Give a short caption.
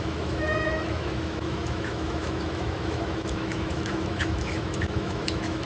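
Close-miked eating: wet mouth clicks and chewing while fingers mix and pick up rice from a banana leaf, over a steady low hum.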